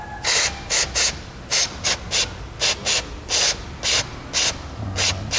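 Aerosol engine degreaser sprayed from a can with a thin extension straw, in a rapid series of short squirts of hiss, about two to three a second, with a couple of longer ones. The degreaser is being sprayed onto an oil-caked motorcycle cylinder head to dissolve old oil.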